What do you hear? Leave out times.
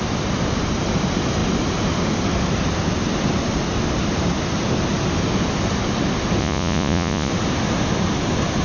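Steady rushing of Tarawera Falls, a large waterfall pouring from a cliff face and cascading over boulders.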